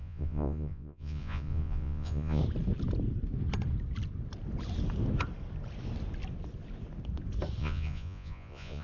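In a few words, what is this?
wind noise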